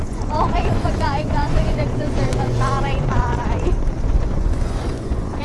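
Heavy wind buffeting on the phone's microphone and road noise from a moving motorcycle, with a voice heard over it now and then.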